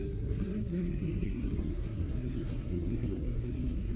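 Wind rushing over the camera microphone in flight, a loud, steady low rumble, with voices faintly audible under it.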